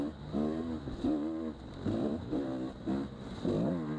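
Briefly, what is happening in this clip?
KTM 150 XC-W's single-cylinder two-stroke engine revving up and down again and again as the throttle is worked at low speed, with occasional knocks.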